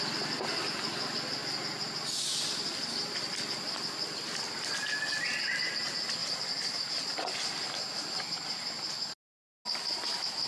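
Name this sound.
insects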